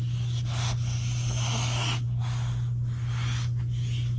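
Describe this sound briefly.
Boxer dog sniffing in short bursts close to the microphone, its nose near the pretzels, over a steady low hum.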